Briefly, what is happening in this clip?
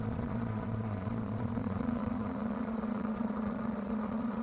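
MJX Bugs 3 quadcopter's four brushless motors and propellers buzzing in flight, picked up by the camera riding on the drone.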